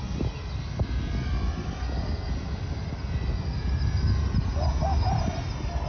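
Micro RC foam plane's small electric motor running faintly overhead as the plane flies past, a thin high whine over a steady low rumble.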